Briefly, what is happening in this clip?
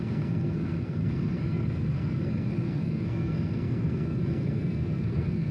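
Jet airliner cabin noise in flight, heard at a window seat over the wing: a steady, loud rumble of the engines and rushing air, with a faint steady high tone above it.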